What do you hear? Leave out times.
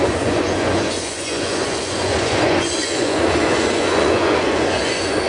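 Freight cars of a CSX train rolling past at close range: steady rumble and clatter of steel wheels on the rails.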